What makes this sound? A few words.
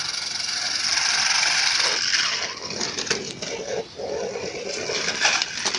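DC motor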